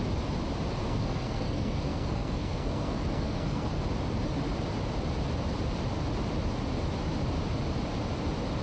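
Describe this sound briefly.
Water rushing through an open dam spillway: a loud, steady rush with a heavy low rumble.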